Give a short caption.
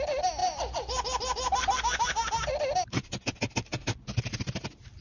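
High-pitched rapid laughter of quick repeated "ha" syllables.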